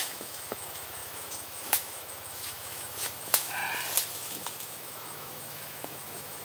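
Leaves rustling and a few sharp taps as green leaves are packed into and around the mouth of a charred bamboo tube, with a short chirp about four seconds in and a faint steady high tone behind.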